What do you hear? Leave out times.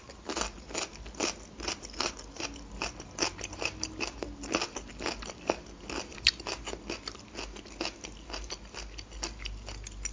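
A person chewing a mouthful of meat-stuffed bell pepper.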